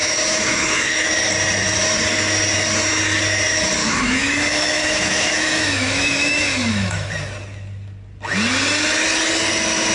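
Handheld electric mixer beating cake batter in a glass bowl. The motor runs steadily and dips in speed twice, then winds down and stops a little past halfway. About a second later it starts again, its pitch rising as it spins up.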